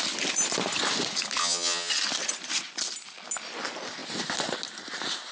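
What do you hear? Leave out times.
Irregular crunching, scraping and crackling of snow and slush around an ice-fishing hole, with handling noise, as a fish is hand-lined up and laid on the snow.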